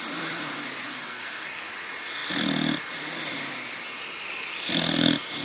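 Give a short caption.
A corgi snoring in its sleep.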